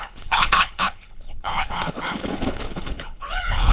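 Domestic goose honking loudly in three clusters of calls while it charges with wings spread, an aggressive attack display. The last calls rise and fall in pitch.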